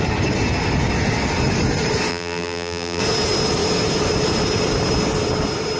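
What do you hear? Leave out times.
M1 Abrams tank's gas-turbine engine running, a steady jet-like whine, with wind buffeting the microphone.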